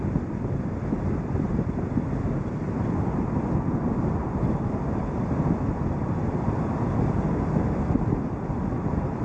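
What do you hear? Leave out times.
Car driving at speed.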